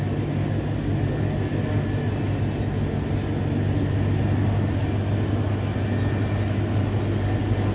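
Steady low hum of indoor ambience with a faint background hiss, unchanging throughout.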